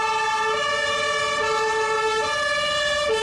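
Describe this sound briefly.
Fire engines' two-tone sirens sounding together and out of step, so their alternating high and low notes overlap into a jumble of tones.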